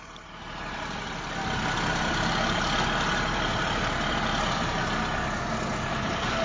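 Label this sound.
diesel engine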